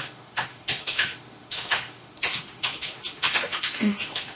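Keys tapped on a computer keyboard: an irregular run of quick clicks, several a second, some in close pairs.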